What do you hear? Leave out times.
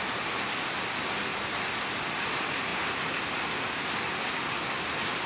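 Steady rain falling on the street and leaves, an even hiss.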